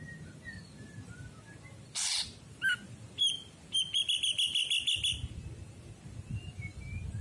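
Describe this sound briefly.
Cucak ijo, a green leafbird, singing in bursts: scattered short chirps and whistles, a loud harsh rasping note.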